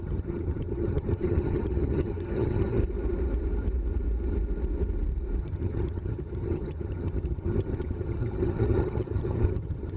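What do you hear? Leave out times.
Wind buffeting the microphone of a handlebar-mounted GoPro as a road bike descends at speed: a steady, loud rush, heaviest in the low end, without let-up.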